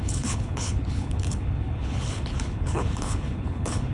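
Hands wrapping and pressing a strip of masking tape around a plastic bottle rocket covered in duct tape: scattered faint crinkles and taps over a low steady background hum.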